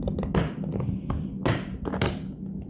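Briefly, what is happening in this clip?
Hard plastic gun case being shut and its latches snapped closed: a string of sharp plastic clicks and knocks, a dozen or so, irregularly spaced.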